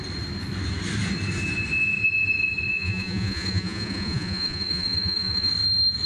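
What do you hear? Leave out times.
Loaded freight cars of a KCSM train rolling past close by: a steady rumble of wheels on the rails.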